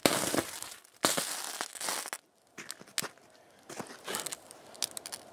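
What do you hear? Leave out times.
Irregular crackling, sputtering bursts of a high-current DC arc as a copper rod fed by four lead-acid batteries in series is pressed onto a laptop, throwing sparks and burning through its metal case.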